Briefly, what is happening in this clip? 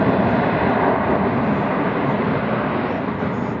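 Eurofighter Typhoon's twin EJ200 turbofan jet engines during a display pass, very loud.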